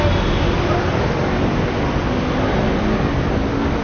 Soundscapes > Urban
Sampaloc, Manila Philippines
Known for its university belt, Sampaloc buzzes with youthful energy, student, jeepneys, and laughter over exams and snacks. Around every corner, cafes, dorms, and review hubs capture the sound of learning and dreams in progress. Specific sounds you can hear: student chatter, school sounds, vehicle sounds, food market, and more.
Street, Sampaloc, Urban, Manila, Jeepneys, Market, People, Field-Recording, Vehicles, Student-life